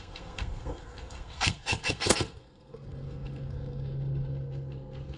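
Airsoft gunfire: a quick run of sharp cracks about one and a half seconds in, after scattered lighter clicks, then a steady low hum for a couple of seconds.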